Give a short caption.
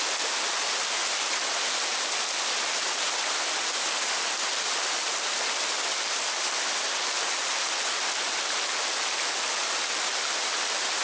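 Steady rain falling on pavement, an even hiss that holds without let-up and has little low rumble.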